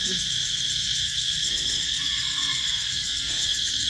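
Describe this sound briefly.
Insects droning steadily in a high, even chorus.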